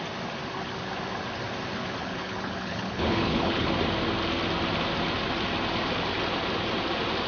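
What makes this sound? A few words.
stream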